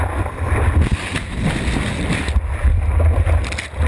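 Rushing water and wind buffeting a GoPro mounted on the nose of a surfboard as it is carried along in a breaking wave, with a heavy low rumble. Near the end the sound drops and turns duller as the board and camera go under the water.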